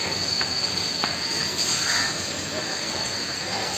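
Outdoor ambience with a steady, high-pitched insect drone, with faint distant children's voices and a few light knocks.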